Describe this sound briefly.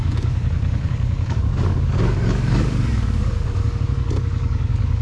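Off-road vehicle engine running steadily while riding a trail.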